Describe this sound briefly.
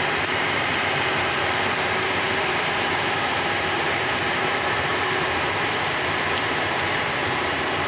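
Rotary snow blower truck's diesel engine running steadily under load, with the rushing hiss of its blower throwing snow out of the chute.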